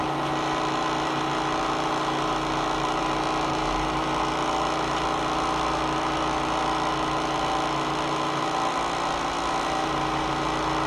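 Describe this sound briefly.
Cotton candy machine running, its motor and spinning head giving a steady whirring hum with a few faint shifts in the low end.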